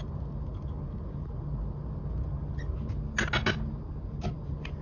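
Soft scattered taps and clicks as sliced gherkin pickles are set down by hand on pizza toppings in a frying pan, with a short cluster of sharper clicks a little before three and a half seconds in, over a low steady hum.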